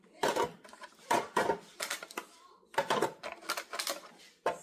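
Eggs and a clear plastic storage container clicking and knocking together as eggs are moved from a carton into it: about ten sharp, irregular clicks, some in quick pairs.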